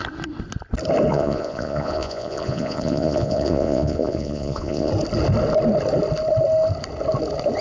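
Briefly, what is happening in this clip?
Underwater sound heard through a camera's waterproof housing: bubbling, rushing water over a steady hum.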